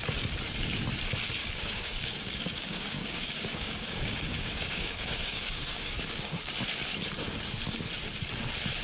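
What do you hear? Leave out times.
Mountain bike riding fast over a trail covered in dry fallen leaves: tyres rolling through the leaves and over dirt make a steady noisy rush with constant small rattles and knocks from the bike, and a low rumble throughout.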